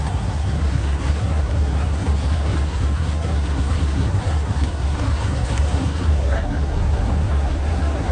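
Loud, steady rush of a flood torrent with a heavy low rumble. The high hiss eases slightly after about six seconds.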